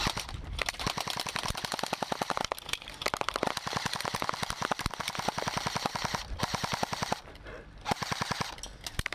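Airsoft rifle firing on full auto: long strings of rapid, evenly spaced shots, broken by a couple of short pauses in the second half.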